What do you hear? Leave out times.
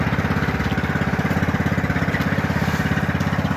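Small boat engine of an outrigger fishing boat running steadily under way, a fast, even chugging beat.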